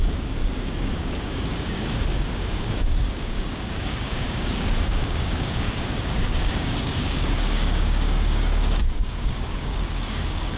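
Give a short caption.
Thunderstorm: steady rain with thunder rumbling.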